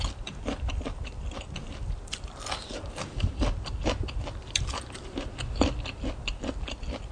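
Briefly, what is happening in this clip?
Close-miked mouth sounds of eating: chewing rice-noodle salad and biting crisp raw vegetables, an irregular run of wet chewing broken by many sharp crunches.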